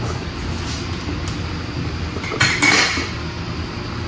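Metal clanking: a short clank about two and a half seconds in, then a louder, ringing one just after, over a steady low rumble.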